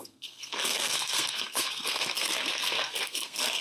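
Paper bakery bag crinkling and rustling continuously as hands work a hard, stale baguette inside it, a dense crackle of many small clicks starting under a second in.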